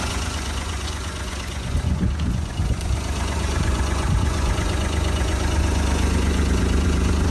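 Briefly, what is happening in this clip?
1996 Daihatsu Hijet van's twin-cam 16-valve engine idling steadily.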